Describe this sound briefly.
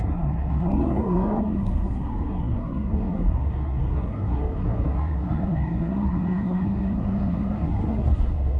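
Porsche Taycan Turbo S electric drive motors whining from inside the cabin at racing speed, over heavy road and wind rumble.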